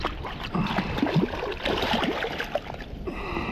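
Water splashing and sloshing in quick, irregular splashes beside a fishing boat.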